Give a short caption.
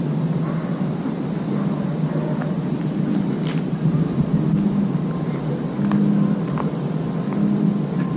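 A steady, high-pitched chorus of insects.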